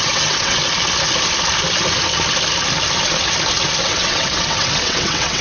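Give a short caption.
Water of a pondless waterfall running steadily and trickling over rocks.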